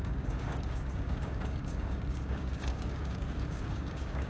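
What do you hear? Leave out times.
Steady low rumble of a moving road vehicle's engine and tyres on wet road, heard from inside the cabin.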